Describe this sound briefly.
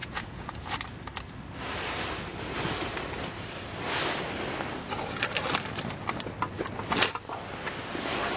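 Scattered light clicks, taps and rustles of food being packed into a parchment-lined mini cast-iron square Dutch oven and pushed into place with chopsticks.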